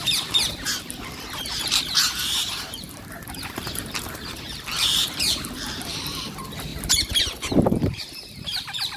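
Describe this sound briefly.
A large flock of rose-ringed parakeets calling, a dense chatter of shrill screeches and squawks, with wingbeats as birds fly in and out.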